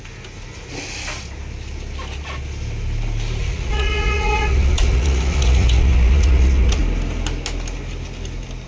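A motor vehicle passing by: a low engine rumble swells over several seconds and fades away, with one short horn toot of under a second a little before the loudest point. A few light clicks sound over it.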